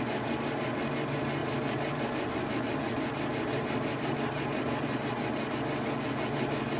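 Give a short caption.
Metal lathe running while a boring bar takes light skim cuts of about fifteen thousandths inside the bore of a steel part, to bring an out-of-round bore back round.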